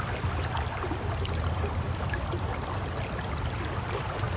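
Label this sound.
stream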